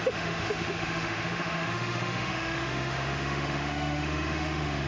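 Engine of a tour vehicle heard from inside while it drives along a dirt road, running steadily; its note rises a little about two seconds in and drops away near the end. A few short sharp sounds come right at the start.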